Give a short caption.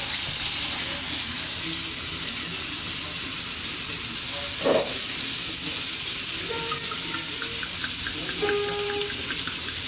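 Sliced mushrooms sizzling steadily in a hot nonstick frying pan.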